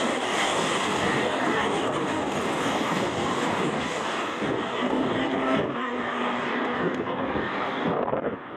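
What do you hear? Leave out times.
Airbus A321neo jet airliner passing close by, its Pratt & Whitney geared turbofan engines running loud, with a whine that falls steadily in pitch as it goes past.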